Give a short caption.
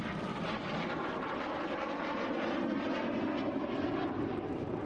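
Kawasaki T-4 jet trainer's twin turbofan engines, a steady loud roar as it flies past overhead, with a slowly sweeping, phasing tone.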